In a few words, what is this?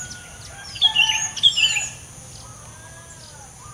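zebra dove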